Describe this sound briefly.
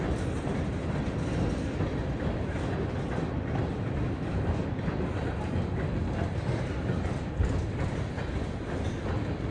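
Freight train's tank cars rolling past close by, a steady rumble of steel wheels on rail with clicks as the wheels cross the rail joints.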